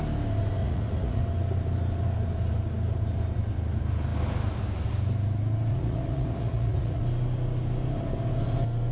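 Side-by-side UTV engine running steadily while driving a wet dirt trail, its note stepping up in pitch about five and a half seconds in as it picks up speed. A brief hiss rises and fades about three and a half seconds in as the tyres run through wet mud.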